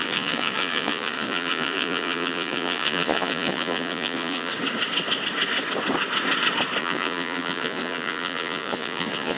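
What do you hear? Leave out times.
Passenger express train on the move: a steady running rumble with frequent, irregular clicks and knocks.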